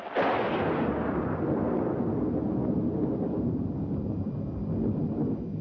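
A sudden thunder-like crash, with a second hit about half a second later, then a long rolling rumble that holds steady and begins to fade near the end.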